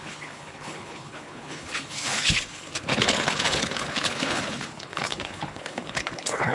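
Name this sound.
plastic bag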